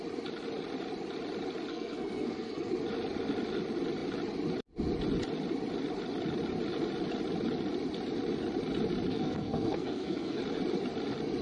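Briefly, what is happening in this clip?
Steady low rush of a river flowing over rocks and rapids, with a couple of faint knocks.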